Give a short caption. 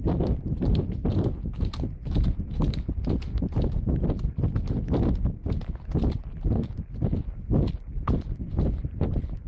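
A horse's hoofbeats on a gravel forest track at a gallop, heard from the saddle.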